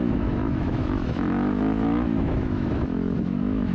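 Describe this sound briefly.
Dirt bike engine accelerating and shifting.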